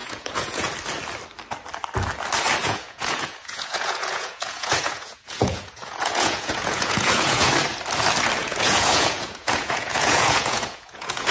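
Brown kraft paper wrapping crinkling and rustling in irregular bursts as it is pulled open by hand.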